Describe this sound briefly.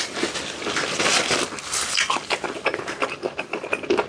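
Close-miked crunching and chewing of raw green mango slices coated in a sweet-spicy shrimp-paste sauce: sharp crisp crunches at irregular intervals with wet chewing between them.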